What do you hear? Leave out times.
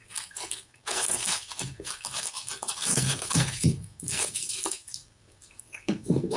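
Packaging being torn open and crinkled by hand: irregular bursts of rustling and tearing.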